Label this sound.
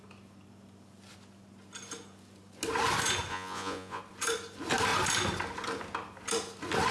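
recoil starter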